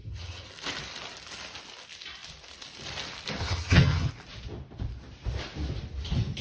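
Crinkling of the plastic bag wrapped around a rolled diamond painting canvas as it is handled, with one knock about three and a half seconds in as the package is set down on a wooden table.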